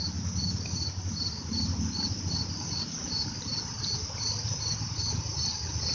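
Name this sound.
insect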